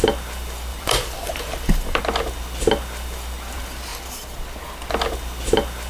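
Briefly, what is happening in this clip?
A wood chisel cutting into a wooden block in geometric chip carving: irregular sharp taps and clicks as a wooden mallet strikes the chisel and the blade splits out chips, about ten in all, over a steady low hum.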